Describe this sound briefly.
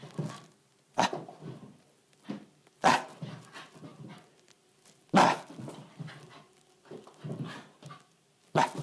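Shiba Inu puppy barking in a play frenzy.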